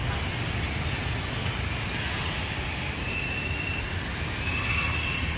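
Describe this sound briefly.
Street traffic: motorbike and car engines running past in a steady low rumble.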